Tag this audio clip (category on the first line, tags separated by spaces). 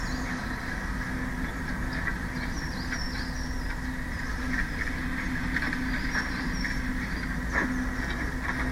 Soundscapes > Nature
raspberry-pi natural-soundscape